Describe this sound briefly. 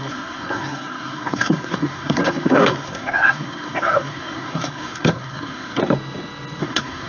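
Light, scattered clicks and taps of small steel parts and hand tools being handled on a wooden workbench.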